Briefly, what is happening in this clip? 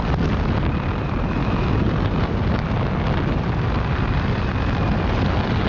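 Steady, loud wind rushing over a skydiver's helmet-camera microphone during the descent, with a faint high whistle that comes and goes.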